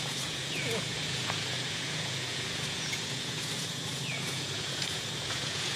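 Outdoor ambience in trees: a steady high-pitched drone with a low hum beneath it, a few short falling chirps and a couple of sharp clicks, the loudest about five seconds in.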